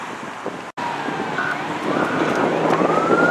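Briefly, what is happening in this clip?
Wind rumbling on the microphone over road noise.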